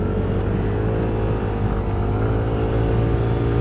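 Motorcycle engine running steadily while riding, with a slightly wavering pitch over a dense rush of wind and road noise.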